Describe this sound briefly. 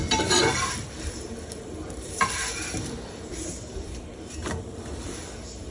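Metal spatula scraping and clinking against a skillet as it works under a chapati and turns it.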